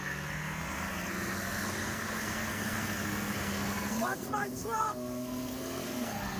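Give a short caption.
Dodge Dakota pickup's engine held at high revs in a burnout, its rear tire spinning on the asphalt.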